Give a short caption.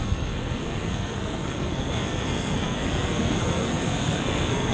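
Whitewater rapids rushing loudly around a kayak, picked up close by a camera on the boat, with splashing.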